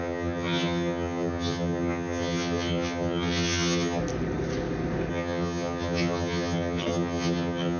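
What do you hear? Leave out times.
Close chewing and wet mouth sounds of a person eating oxtails and rice, with a few short clicks, over a low steady hum.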